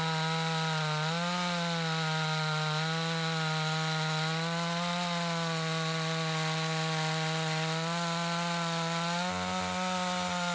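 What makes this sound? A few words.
chainsaw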